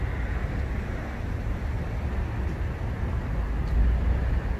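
Steady road traffic noise from cars driving along the bridge roadway, a low rumble that swells briefly about four seconds in.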